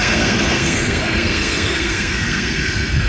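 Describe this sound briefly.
Sikorsky S-76C+ helicopter running close by, its main rotor chopping and twin turboshaft engines whining.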